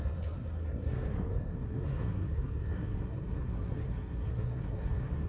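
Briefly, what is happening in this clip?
Ski-Doo snowmobile engine running under throttle at speed.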